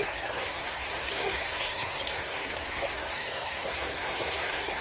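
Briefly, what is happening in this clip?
River water flowing steadily.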